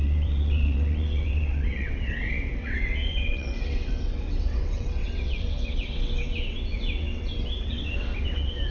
Waldpark, Mannheim, Deutschland - Vögel und die Glocken
Waldpark, dichter Laubwald, buntes Treiben der Vögel, Kirchenglocken laden zum Samstagabend-Gottesdienst ein
Baden-Württemberg, Deutschland, 14 May 2022, 17:56